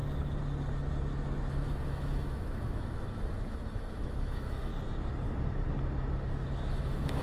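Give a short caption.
Motorcycle engine running while riding at city speed, heard with wind and road noise on the bike-mounted camera's microphone; the engine note shifts a few times as the speed changes.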